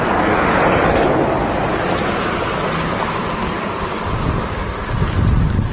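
Insects buzzing steadily at a high pitch across the marsh, with wind rumbling on the microphone.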